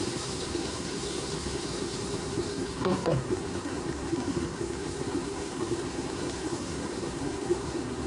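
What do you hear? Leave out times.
A steady low kitchen hum.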